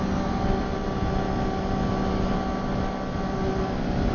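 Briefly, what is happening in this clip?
Triumph Street Triple 675's inline three-cylinder engine running at highway cruising speed.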